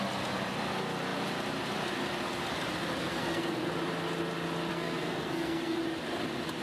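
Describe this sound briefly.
Tuned 3.1-litre L28-based straight-six of a Nissan Skyline KGC10 on Weber 50 mm carburettors, heard from inside the cabin under hard acceleration.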